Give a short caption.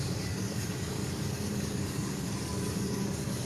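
Freight cars rolling past on steel rails with steady wheel-on-rail noise.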